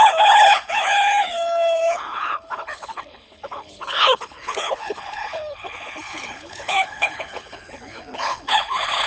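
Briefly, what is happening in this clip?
Roosters crowing repeatedly, about five long crows spaced through the stretch, with hens clucking between them.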